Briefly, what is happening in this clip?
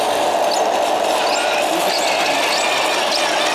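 Radio-controlled scale MAN 6x6 tipper truck driving slowly under load.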